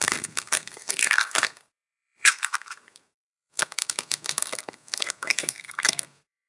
Sound effects > Objects / House appliances
Cracking Eggs
Cracking some eggs into a bowl. Recorded with a Zoom H2N.